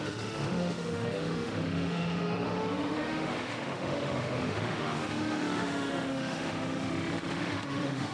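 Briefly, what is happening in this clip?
Street stock race car engines running hard on a short oval track, several cars at once, their note rising and falling repeatedly as they accelerate down the straights and pass by.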